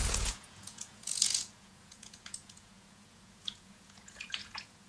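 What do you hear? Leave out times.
A budgerigar bathing in a shallow plastic tub of water: several short bursts of splashing and wing-flapping.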